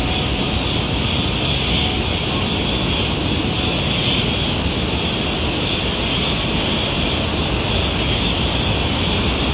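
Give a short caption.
Summer insect chorus: a steady, high-pitched shrilling at several pitches at once, unbroken throughout, over a low steady rumble.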